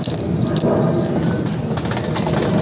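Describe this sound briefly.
Close-up eating sounds: chewing and crunching of chicharon (fried pork rind).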